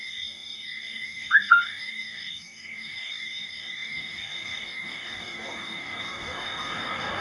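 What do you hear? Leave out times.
Night insects trilling steadily in several high, fast-pulsing tones.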